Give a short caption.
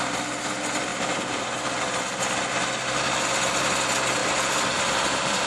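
Zetor tractor's diesel engine running hard as the tractor churns through deep mud. Its note wavers up and down a little.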